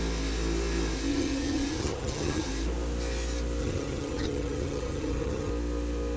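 Bench grinder with a wire wheel running with a steady motor hum, the wire brush scratching against a steel lamp shade to strip off old paint. The hum shifts up in pitch about three seconds in, with a few brief scrapes.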